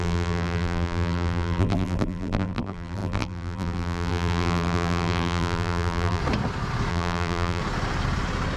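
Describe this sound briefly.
Ram rollback tow truck's engine idling steadily, with a few brief knocks.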